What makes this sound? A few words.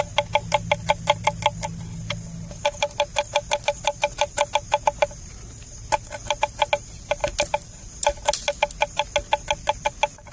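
knife chopping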